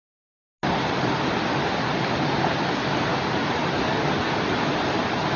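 Creek water rushing steadily as an even hiss, cutting in suddenly about half a second in.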